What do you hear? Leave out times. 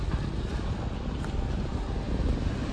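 Outdoor ambience: a low wind rumble on the microphone.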